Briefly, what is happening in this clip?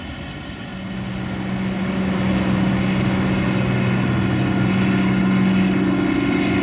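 Light propeller aircraft flying low overhead.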